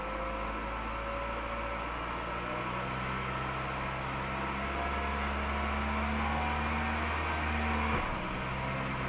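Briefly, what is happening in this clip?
Peugeot 308's engine heard from inside the cabin, revving steadily higher under acceleration.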